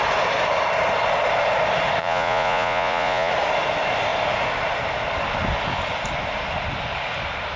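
Container freight train's wagons rolling along the track, a steady noise of wheels on rail that slowly fades as the tail of the train draws away.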